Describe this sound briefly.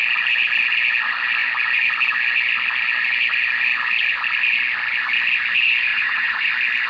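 Stryker SR-955HP radio's speaker giving out a steady, loud hissing, rushing noise received on 27.557 MHz: an odd signal that floats slowly through the frequencies, which the operator likens to a long train passing and others would call atmospheric noise.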